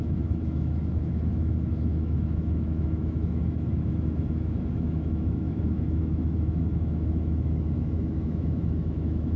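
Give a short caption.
Steady cabin noise of a Boeing 737-800 climbing out after takeoff: its CFM56-7B turbofan engines and the rush of air past the fuselage, heard as a constant low drone with a few steady tones above it.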